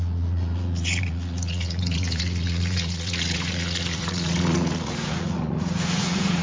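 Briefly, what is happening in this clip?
A foam sponge soaked in pine cleaner and Cif cream cleaner is squeezed and wrung over a steel bowl, over and over: wet squelching, with soapy liquid dripping and trickling back into the bowl. A steady low hum runs underneath.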